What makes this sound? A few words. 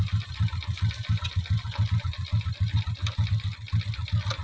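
motorcycle engine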